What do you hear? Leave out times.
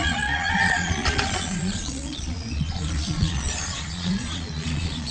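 Chickens clucking and calling.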